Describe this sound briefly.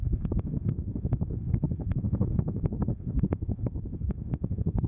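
Air from the spinning blades of a Kichler Bentzen ceiling fan buffeting a microphone held close beneath it.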